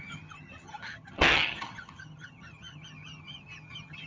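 Birds chirping and warbling steadily in the background, with one loud, sudden noisy hit like a whip crack or slap about one and a half seconds in, fading over about half a second.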